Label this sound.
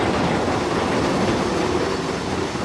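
sawmill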